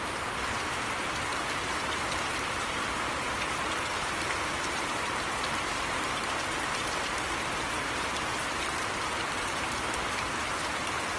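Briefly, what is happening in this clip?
Steady rain falling on grass and a shallow puddle: an even hiss of countless small drop hits that holds at the same level throughout.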